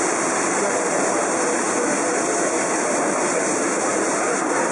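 Steam hissing steadily and loudly from the standing DR Class 65.10 steam tank locomotive: an even, unbroken rush of escaping steam.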